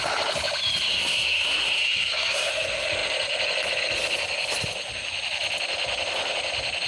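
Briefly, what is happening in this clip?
Night-time forest ambience: a steady high chirring of insects.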